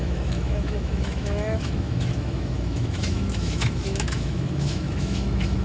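Shop background noise: a steady low rumble with a brief bit of faint voice about one and a half seconds in and scattered light clicks.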